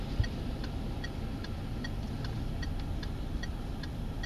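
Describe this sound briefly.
Car turn-signal indicator ticking at an even rate inside the cabin, over the low rumble of the engine and road.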